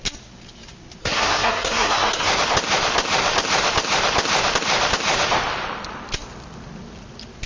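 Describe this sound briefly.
Springfield XDm .45 pistol.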